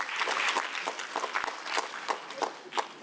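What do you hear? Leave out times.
Audience applauding in a cinema hall.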